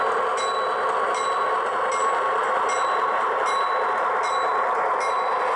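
Model diesel-led passenger train running past close by: a steady hum of motors and wheels rolling on the track, with a light click about every three-quarters of a second.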